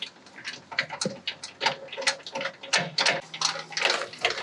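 Camper trailer's hand-cranked tongue jack being wound up, its gears and crank giving irregular sharp clicks, several a second, as the coupler is lifted off the tow vehicle's hitch ball.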